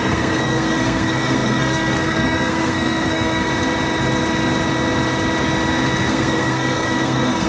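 Steady hum of running machinery, holding several constant pitches without a break.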